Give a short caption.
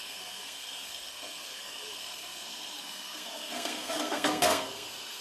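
Steady hiss of the Schneebergbahn rack steam locomotive 999.02 standing at the water crane.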